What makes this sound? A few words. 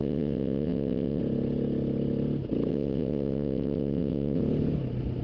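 motorcycle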